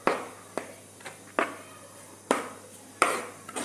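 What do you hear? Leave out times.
Dishes and utensils clinking.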